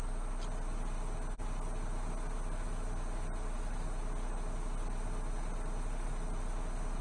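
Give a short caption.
Heavy truck's diesel engine idling steadily, heard from inside the cab.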